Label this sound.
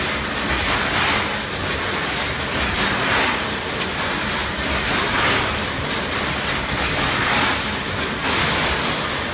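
packaging machine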